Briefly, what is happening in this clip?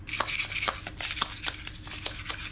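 Wire brush scrubbing a Makita angle grinder's motor housing in quick, irregular scratchy strokes, cleaning out dust and sand. Later the scrubbing gives way to a steady spray hiss from an aerosol cleaner can.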